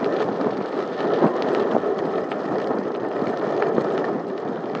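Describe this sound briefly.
Bicycle riding along a tarmac cycle path: steady rolling noise from the tyres and the ride, with an occasional small click or rattle.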